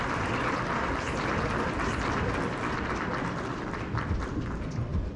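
Audience applauding, steady and then thinning out near the end.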